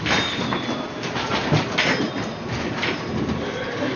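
Chairs being moved, scraping and clattering against the floor several times over a background murmur of people.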